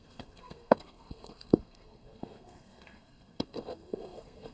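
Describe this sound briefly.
Irregular sharp knocks and clicks, a few louder than the rest, with brief faint voices now and then.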